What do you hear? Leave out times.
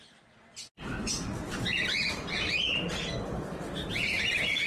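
Cockatiels and lovebirds chirping and squawking.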